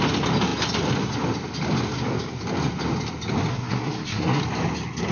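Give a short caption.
Tractor engine running with a tractor-drawn square baler working behind it, picking up and compressing dry sugarcane leaves in a steady mechanical din of rapid knocking.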